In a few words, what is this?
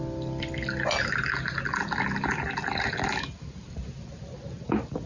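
pouring tea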